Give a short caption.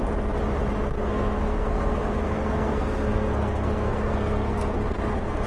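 Volvo B7TL double-decker bus running at a steady speed, heard from inside the passenger saloon: a constant low drone of engine and road with a steady whine, the bus's 'hoover', that sinks slowly in pitch.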